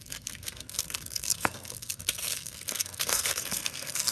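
Clear plastic wrap crinkling and tearing as it is peeled off a small cardboard jewelry box, in many quick crackles.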